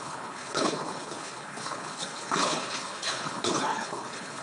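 Tennis rally on a clay court: rackets striking the ball, four sharp pops one to two seconds apart.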